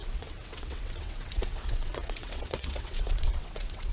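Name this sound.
flowing water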